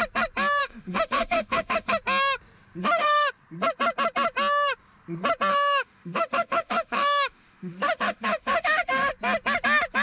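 A hand-blown goose call working geese: fast strings of clucks and honks in bursts of three to six notes, with short pauses between bursts.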